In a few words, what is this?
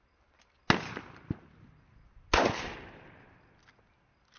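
shotgun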